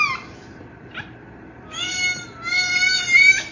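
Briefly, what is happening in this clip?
Cat meowing.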